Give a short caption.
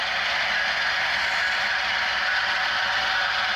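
HO-scale model intermodal train rolling past on the track.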